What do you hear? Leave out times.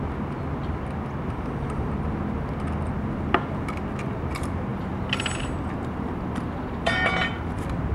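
Scattered sharp metallic clicks and clacks of AK-103 rifle parts being handled and fitted together.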